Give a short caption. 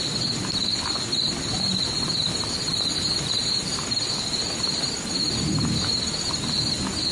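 Steady chorus of insects, a continuous fast-pulsing high trill, over an irregular low rumble.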